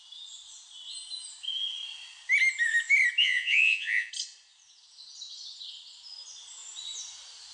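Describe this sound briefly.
Birdsong.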